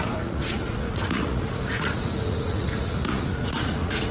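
Tennis ball rally on a hard court: a run of faint, sharp pocks, alternating racket hits and ball bounces, about seven in all.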